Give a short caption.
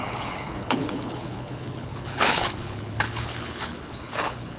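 Footsteps and rustling in brush while walking over garden ground.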